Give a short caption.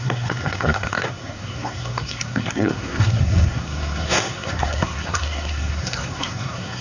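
Water trickling and splashing as a perforated plastic colander is dipped, tilted and lifted in a basin of water.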